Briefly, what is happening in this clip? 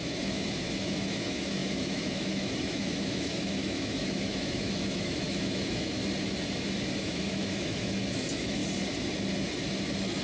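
Cabin noise inside a Boeing 757-300 taxiing after landing.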